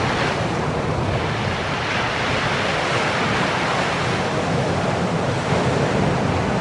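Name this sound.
ocean waves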